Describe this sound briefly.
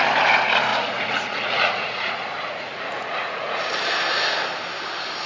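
Gloster Gladiator biplane's Bristol Mercury nine-cylinder radial engine in a flypast.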